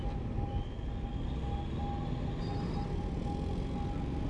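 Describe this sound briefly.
Motorcycle engine running on the move through city traffic.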